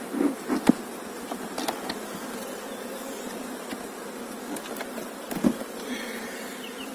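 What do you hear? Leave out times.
Honeybees buzzing steadily over an open hive.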